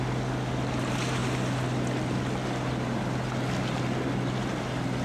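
Gozitan fishing boat's engine running steadily under way, a low even drone, over a hiss of wind and sea.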